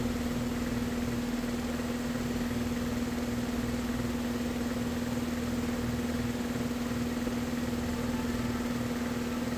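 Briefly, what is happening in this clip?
A steady machine hum: a constant low tone with a fainter overtone over an even background noise, unchanging throughout.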